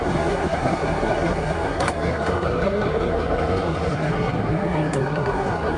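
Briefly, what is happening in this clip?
Diesel-electric freight locomotives passing close by, engines running with wheels rolling on the rails.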